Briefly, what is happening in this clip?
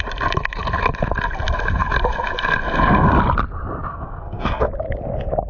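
Muffled underwater sound picked up by a submerged camera: water gurgling and sloshing with a steady droning hum and scattered knocks.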